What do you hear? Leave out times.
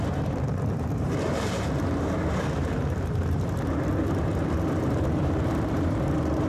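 Supercharged V8 engines of vintage gasser drag cars running loud at the starting line, the revs rising and falling repeatedly, with a few short sharp cracks later on.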